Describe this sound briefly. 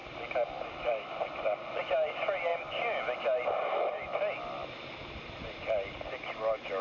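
Amateur radio operators' voices relayed through the AO91 FM satellite and heard on the FT-817 receiver's speaker, thin and narrow-toned like a radio, as stations call and exchange signal reports.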